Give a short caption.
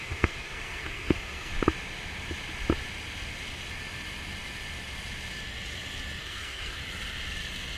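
Kimadan slurry tanker's trailing-hose boom working across a field while spreading slurry.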